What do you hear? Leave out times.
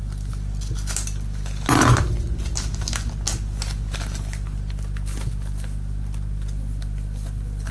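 A clear plastic bag holding a photo-etched metal fret being opened and handled.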